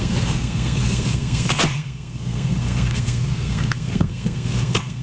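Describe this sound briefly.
Steady low hum of the room or sound system, with a few brief knocks and rustles as a person sits down.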